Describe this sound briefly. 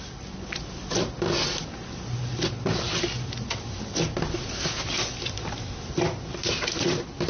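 Hands squishing, stretching and tearing fluffy green slime.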